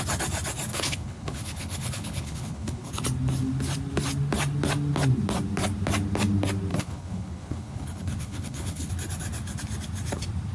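Green marker scribbling quickly back and forth on paper laid on a board, coloring in an area. It comes in a few runs of rapid strokes with short pauses between them.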